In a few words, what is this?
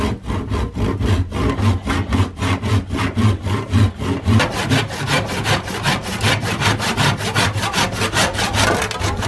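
handsaw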